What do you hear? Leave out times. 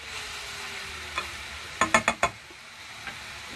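Broccoli and onions sizzling in a small saucepan on a gas stove.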